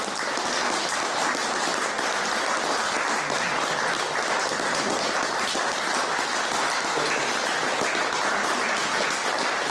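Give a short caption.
An audience applauding, steady and sustained, with a few voices mixed in.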